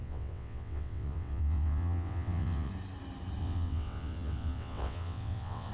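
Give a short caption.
SUV engine working as the car drives and climbs over snow and ice, its revs rising and falling.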